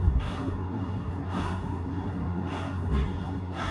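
A man breathing hard, with short heavy gasps about once a second, over a steady low hum.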